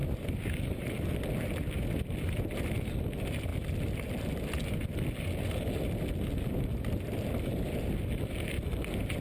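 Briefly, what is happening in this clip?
Mountain bike rolling fast down a rocky gravel track: wind buffets the microphone with a steady low rumble, and scattered clicks and rattles come from the tyres and bike over loose stones.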